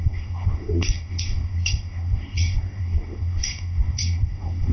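Computer mouse clicking: a few light, scattered clicks, then two sharper clicks about half a second apart near the end, over a low steady hum.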